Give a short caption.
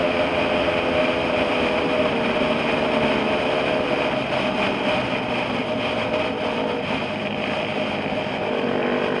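Motorcycle engine running at cruising speed, heard from on the bike itself, with wind and road noise.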